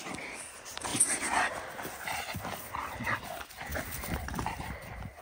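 Dogs playing, with short vocal sounds mixed with irregular knocks and scuffles.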